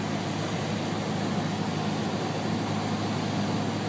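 Cessna 150's Continental O-200 four-cylinder piston engine and propeller running steadily, heard inside the cockpit as a loud, constant drone.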